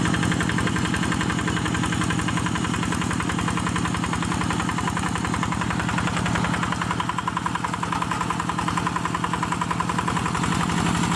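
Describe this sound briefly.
Single-cylinder Yanmar diesel engine of a two-wheel hand tractor running steadily with a fast even knock while pulling a moldboard plough through soft wet paddy mud.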